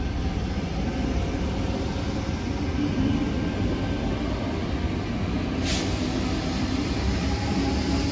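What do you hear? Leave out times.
Tangara electric train pulling out and accelerating away: a steady rumble of wheels on rail.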